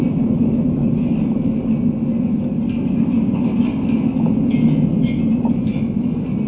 Isle of Islay, UK - wind in the wires
A pair of contact mics (to Olympus LS 14) secured to the fence line of Gruinart Reserve on a late May evening.